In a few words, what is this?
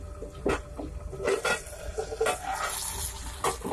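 pot lid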